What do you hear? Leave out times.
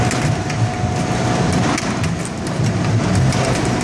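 Tomato packing line running: a dense, rain-like patter of small tomatoes tumbling through a filler into plastic clamshells, over conveyor machinery with a steady tonal hum.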